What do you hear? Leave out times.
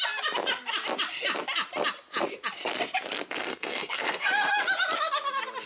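Squeaky dog toy squeaking rapidly and repeatedly in quick bursts.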